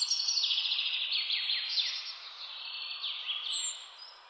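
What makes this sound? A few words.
songbird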